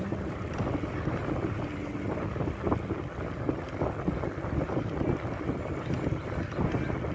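Wind rushing over the microphone of a cyclist riding along a road: a steady noise with scattered faint clicks.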